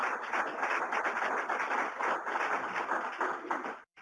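Audience applauding, many hands clapping densely; it stops abruptly at the end, leaving a few last claps.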